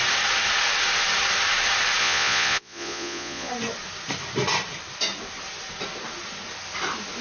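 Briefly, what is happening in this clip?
Chayote pieces sizzling steadily as they fry in a pan over a wood fire.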